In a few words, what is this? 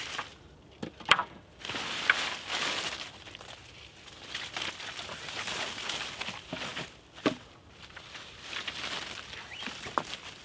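branches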